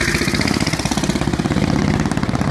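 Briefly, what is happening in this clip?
Böhmerland motorcycles' 600 cc single-cylinder engines running with a fast, even beat.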